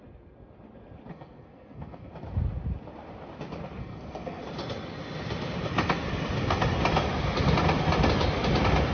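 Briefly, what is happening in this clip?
JR Shikoku 8000-series electric limited express (white Anpanman train) passing at speed, its wheels clattering over the rail joints.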